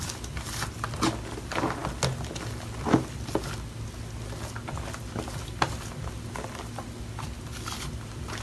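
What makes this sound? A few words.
foam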